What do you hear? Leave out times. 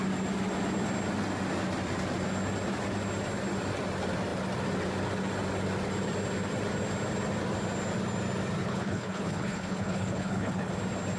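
Caterpillar crawler bulldozer working dirt: its diesel engine runs with a steady heavy drone, and its steel tracks clatter over it.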